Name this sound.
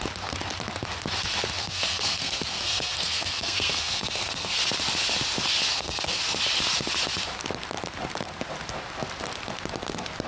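rain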